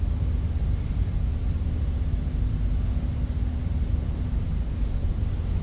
inner yard window, Piazza Cornelia Romana, Trieste, Italy - dreams
9 September, 01:25